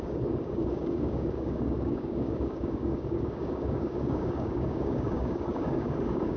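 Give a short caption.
Car interior noise while driving on a wet road: a steady low rumble of engine and tyres that gradually grows louder, with a few faint ticks scattered through it.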